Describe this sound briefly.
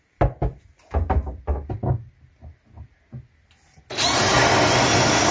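Black & Decker jigsaw cutting through a cabinet shelf in bursts: knocks and clicks of the saw being set against the wood.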